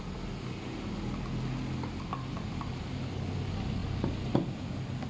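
A silicone-headed serving spoon stirring chopped onion and garlic in a plastic mixing bowl: a steady moist scraping and rustling, with a few sharp taps of the spoon against the bowl, the loudest about four and a half seconds in.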